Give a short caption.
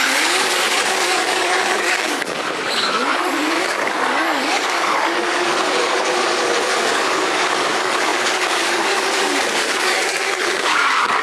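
Drift car's engine revving hard and its rear tyres screeching as it slides sideways, the engine note rising and falling again and again.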